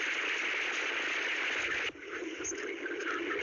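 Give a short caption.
Loud harsh noise like radio static.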